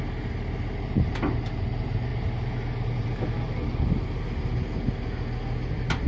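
An engine running steadily at an even low pitch, with a few sharp knocks over it: the loudest about a second in, others about four seconds in and near the end.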